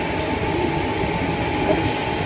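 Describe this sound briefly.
Hankyu Kobe Line train running at speed, heard from the front of the train: a steady rumble of wheels on rail with a faint steady whine.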